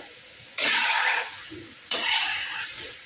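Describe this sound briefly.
Metal slotted spoon stirring gulab jamun balls around an iron kadhai of hot ghee.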